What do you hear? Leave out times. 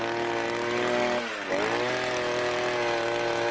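Handheld 52 cc two-stroke petrol earth auger running at high speed while boring holes in soil.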